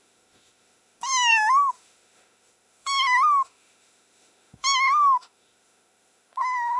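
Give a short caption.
A cat meowing repeatedly.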